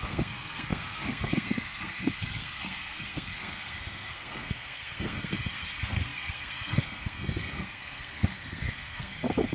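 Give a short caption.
Steam locomotive and coupled diesel locomotives moving slowly past, a steady hiss over a low rumble.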